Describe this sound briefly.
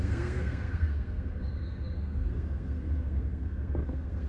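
A steady low rumble.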